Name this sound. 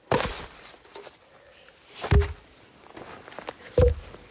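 logs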